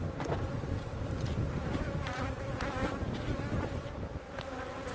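Honeybees buzzing around an opened hive: a steady hum, with louder buzzes as single bees fly close past. A few light clicks and a low rumble run underneath.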